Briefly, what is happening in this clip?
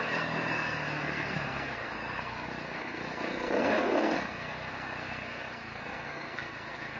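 Off-road vehicle engine running as it rides a dirt trail.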